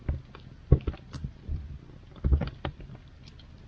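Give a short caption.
Wood fire crackling in a stone fireplace, with sharp snaps and pops scattered irregularly over a low rumble.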